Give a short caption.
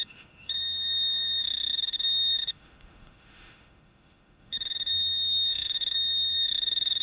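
Handheld metal-detecting pinpointer probing a dug plug of soil. It beeps in short broken pulses.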